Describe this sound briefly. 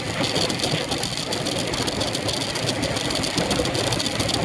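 Wind rushing over a bike-mounted camera's microphone with road and tyre noise, riding in a pro cycling peloton.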